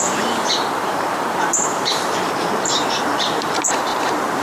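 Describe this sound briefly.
Northern cardinal giving sharp, high chip calls, a dozen or so at irregular intervals, over steady background noise.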